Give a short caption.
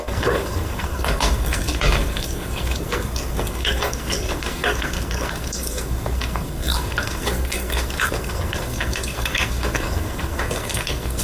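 A metal spoon clinks and scrapes against a glass bowl as the last sauced noodles are scooped up and eaten, in many short, irregular clicks.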